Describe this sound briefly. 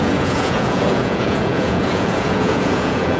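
Empty Norfolk Southern coal hopper cars rolling past, steel wheels clattering steadily on the rails.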